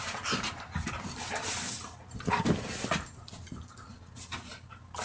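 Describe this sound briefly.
Two dogs play-fighting and mouthing each other.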